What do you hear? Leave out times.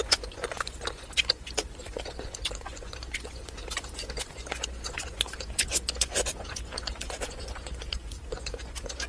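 Close-miked eating sounds: a steady run of wet clicks, smacks and chewing as a person eats a steamed momo dumpling and a fried chicken lollipop, with a steady low hum underneath.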